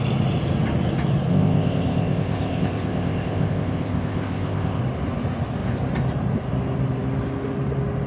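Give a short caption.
Traffic on a busy multi-lane city street.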